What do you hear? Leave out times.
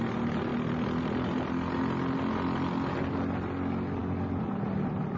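Briggs & Stratton LO206 four-stroke single-cylinder kart engine running at racing speed, heard onboard, its pitch rising and falling several times as the throttle changes.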